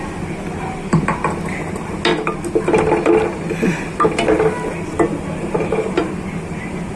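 Wooden spoon stirring rice into hot milk in a stainless steel Amway Queen pot. The spoon makes irregular knocks and scrapes against the pot, starting about a second in and stopping shortly before the end.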